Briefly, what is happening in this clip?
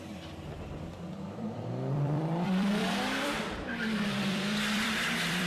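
Turbocharged BMW E46 engine heard from inside the cabin, accelerating hard through the gears.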